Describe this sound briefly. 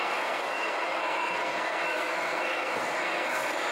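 Reverse warning beeper of a radio-controlled model truck's sound module.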